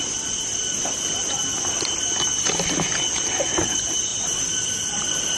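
Steady high-pitched drone of forest insects, with a few irregular soft knocks of footsteps on wooden stairs.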